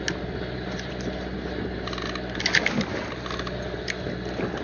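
A bull shark thrashing at the surface against the boat's hull, water splashing and slapping, loudest about two and three-quarter seconds in and again at the end. Under it runs the steady hum of a machine aboard the boat.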